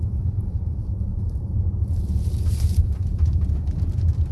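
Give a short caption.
Inside the cabin of a Volkswagen Teramont SUV on the move: a steady low rumble of tyres and engine.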